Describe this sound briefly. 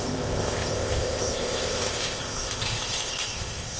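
A steady low motor-like hum that slowly fades, under a thin steady high tone.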